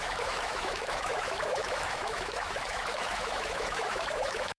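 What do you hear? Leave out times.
Water from a fountain jet falling back and splashing steadily into its pool, a continuous even splashing.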